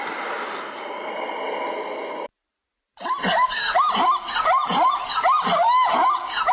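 A steady noisy hiss for about three seconds, then after a short gap a plains zebra barking: a loud run of rapid yelping calls, each rising and falling in pitch, with short breathy sounds between them.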